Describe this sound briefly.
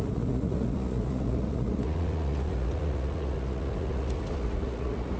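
Car driving at speed heard from inside the cabin: a steady low engine and road rumble.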